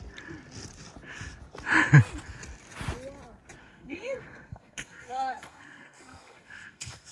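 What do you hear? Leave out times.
Footsteps crunching irregularly in snow on a slope, broken by a few short wordless vocal calls.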